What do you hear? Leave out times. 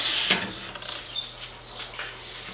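Fine 400-grit sandpaper rubbed by hand in quick back-and-forth strokes over a lacquered wooden drawer front, a light scratchy hiss. This is the gentle scuff-sanding of the dried sealer coat before the next finish coat goes on.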